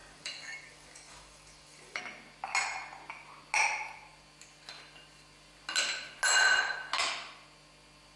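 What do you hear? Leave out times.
Metal letterpress furniture bars clinking as they are set down and pushed against a type forme in an iron chase on a steel imposing surface: a series of sharp metallic clinks, some in quick pairs, each with a short ring.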